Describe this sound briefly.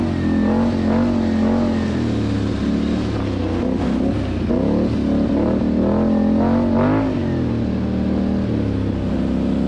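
ATV engine running along a dirt trail, its pitch rising and falling over and over with the throttle.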